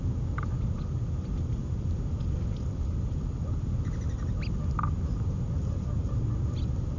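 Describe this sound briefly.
Steady low rumble throughout.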